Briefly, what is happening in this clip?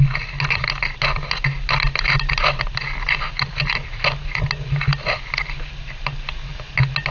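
Creek water rushing over rocks in small rapids, a steady noisy wash, with frequent small clicks and knocks close to the microphone on top of it.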